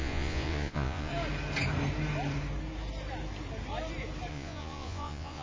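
Caterpillar 345D L excavator's diesel engine running with a steady low rumble that grows heavier for a couple of seconds after a brief dropout about half a second in, with people's voices talking in the background.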